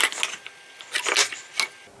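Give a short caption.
Marking out by hand.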